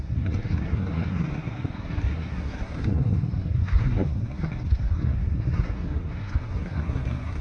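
Heavy wind buffeting the microphone of a camera on a mountain bike descending a downhill trail, with scattered clicks and rattles throughout and a brief squeal falling in pitch at the very end.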